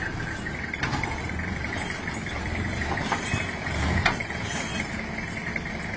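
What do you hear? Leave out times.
A vehicle engine running steadily, with a few short knocks and thumps over it.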